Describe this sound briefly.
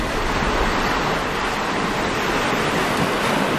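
Sea surf washing steadily onto a stony beach, with wind.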